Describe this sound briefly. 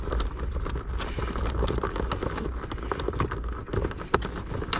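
Car-radio wiring and plastic connectors being handled and fed behind the dashboard: scattered small clicks, rattles and rustles.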